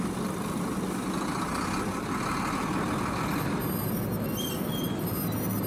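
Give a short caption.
Diesel engine of a Sinotruk HOWO three-axle dump truck running steadily while its raised tipper body is lowered after dumping sand.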